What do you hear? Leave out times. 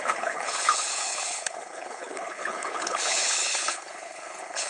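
Scuba breathing heard underwater through a regulator.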